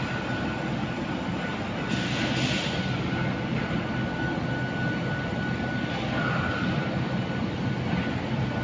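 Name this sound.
machinery drone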